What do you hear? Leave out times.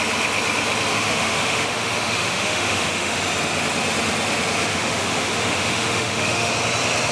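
A Class 47 diesel locomotive passing with a train of coaches.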